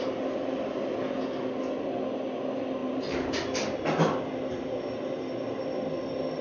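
Kone elevator car riding smoothly between floors: a steady hum, with a few sharp clicks a little under three and a half seconds in and a thump about half a second later, around the time the car reaches the floor.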